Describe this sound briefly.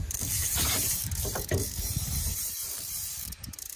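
Fishing reel ratcheting and clicking as line is worked in against a hooked pike pulling deep under the boat.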